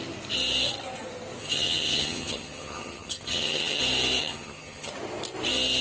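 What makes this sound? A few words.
sewing machine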